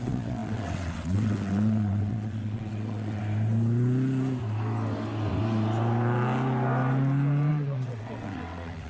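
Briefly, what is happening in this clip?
Rally car engines revving hard through a tight bend and accelerating away, one car after another, the pitch climbing and dropping back repeatedly with gear changes and lifts off the throttle.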